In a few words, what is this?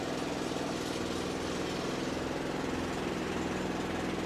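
lawn mower engine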